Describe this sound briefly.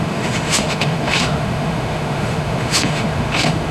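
Pokémon trading cards being flipped through one at a time, each card slid off the front of the stack and tucked behind.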